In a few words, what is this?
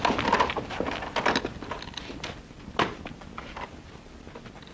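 clicks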